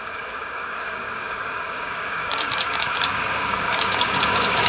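Alstom Coradia LINT 41 diesel multiple unit approaching. Its engine and running noise grow steadily louder as it draws close, with a few quick runs of sharp clicks along the way.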